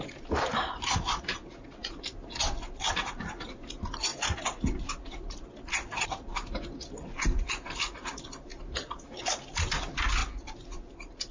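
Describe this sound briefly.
Close-up crunching and chewing of No Brand peanut caramel corn puffs: many crisp, irregular crunches one after another as the airy snacks are bitten and chewed.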